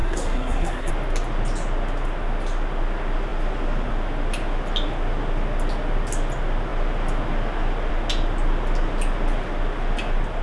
Għar Hasan cave, Ħal Far, Birżebbuġa, Malta - water drops
water drops falling from the rocks in Għar Hasan cave
(SD702, DPA4060)
3 April 2017, 15:50